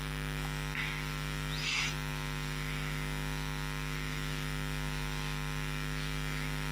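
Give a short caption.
Steady electrical mains hum, with a few faint, brief handling sounds.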